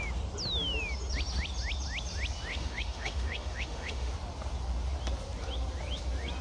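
A songbird singing: two long whistles sliding downward, then a quick run of about ten short downward-slurred notes, about four a second, with a few faint chirps near the end. A steady low rumble sits beneath it.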